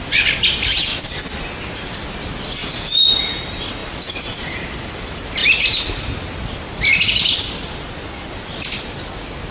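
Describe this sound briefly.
Black-capped chickadee calling.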